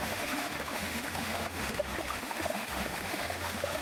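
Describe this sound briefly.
Shallow water running and trickling along a narrow stone-lined channel, a steady rushing hiss.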